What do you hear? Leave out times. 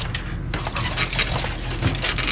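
Aluminium foil crinkling and crackling as hands handle a foil-covered tote lid and its black plastic pipe fitting.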